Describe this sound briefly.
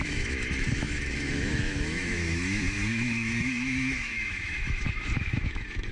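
Motorcycle engine running under way, its pitch rising and falling with the throttle over a steady hiss.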